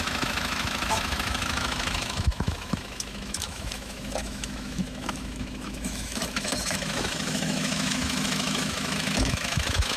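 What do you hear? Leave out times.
2010 VW Golf's 2.0 TDI common-rail diesel engine idling.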